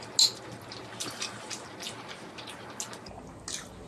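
Close-miked eating sounds: faint chewing and small wet mouth clicks and ticks while metal chopsticks work noodles and pork belly in a ceramic bowl, with one sharp click about half a second in.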